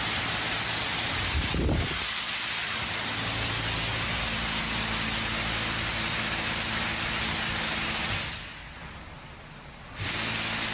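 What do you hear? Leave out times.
Superior Sidetrac 700 touch-free car wash spraying high-pressure water over a car: a steady hiss with a low machine hum and a few dull knocks.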